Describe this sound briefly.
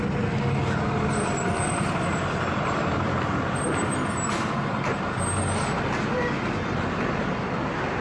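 Road traffic passing on a city street.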